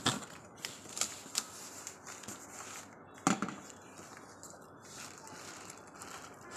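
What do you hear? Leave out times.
Unboxing a baby stroller: cardboard box flaps bent and scraped open and plastic wrapping crinkling, with scattered sharp knocks and clicks as the stroller is handled.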